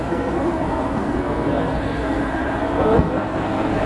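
Outdoor waterside ambience: a steady low rumble of motorboat engines on the canal, with people's voices chattering in the background and a brief bump about three seconds in.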